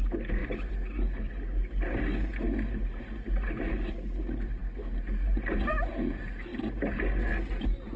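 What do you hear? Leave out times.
Choppy river water slapping and splashing against a small boat's hull in a fresh breeze.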